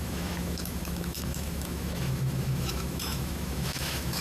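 Small scattered clicks and taps of a capacitor's wire leads being fitted into the holes of a circuit board, with the board being handled, over a steady low hum.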